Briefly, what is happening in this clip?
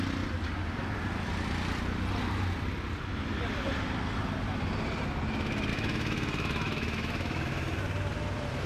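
Busy street traffic: a steady rumble of vehicle engines.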